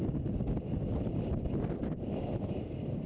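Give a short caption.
Heavy wind buffeting on a camera microphone moving at downhill cycling speed.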